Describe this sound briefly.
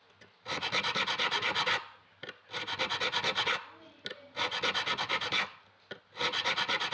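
A fret file rasping across a metal fret on an acoustic guitar neck, crowning the fret.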